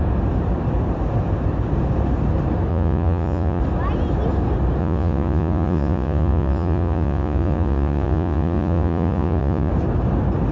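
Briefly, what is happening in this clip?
Steady low rumble of harbour ambience as a tanker is moved by tugboats.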